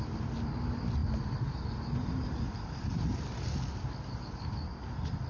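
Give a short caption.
Outdoor night ambience: insects chirping and trilling steadily at a high pitch over a low, steady rumble.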